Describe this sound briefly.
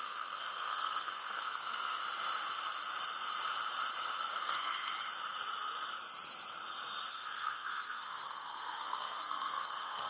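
Dental instruments running in the mouth: a continuous loud hiss of high-volume evacuation suction with the high-pitched whine of an ultrasonic scaler tip spraying water.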